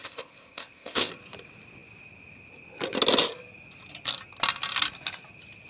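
Metal camp cooking gear clinking and clattering as it is handled: a few sharp clinks, a longer rattle about three seconds in, then a quick flurry of knocks. A steady high insect trill runs underneath.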